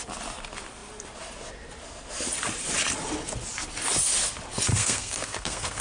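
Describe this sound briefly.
Cardboard LP record sleeves sliding and rubbing against one another as they are flipped through in a plastic bin: a series of short papery swishes with a few sharp knocks.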